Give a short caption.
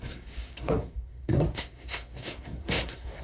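Hand-riving wooden shingles.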